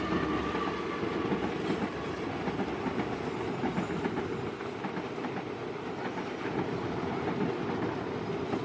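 Passenger train coaches rolling past close by, their wheels making a loud, steady clatter on the rails.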